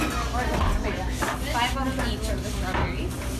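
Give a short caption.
Indistinct background voices over a low steady hum.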